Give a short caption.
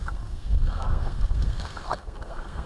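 A hand landing net dipped, swept and lifted in a shallow stream, with water sloshing and splashing. Irregular knocks and rustles of handling and steps on twigs and mud come through it.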